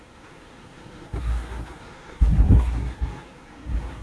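Computer keyboard keystrokes picked up by the microphone as low, muffled thumps, in two quick clusters about one and a half seconds in and again around two and a half to three seconds in.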